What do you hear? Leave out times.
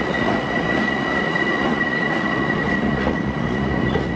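A Long Island Rail Road electric multiple-unit train rolling past close by along the platform: a loud, steady rumble of wheels on rail with a steady high-pitched squeal over it.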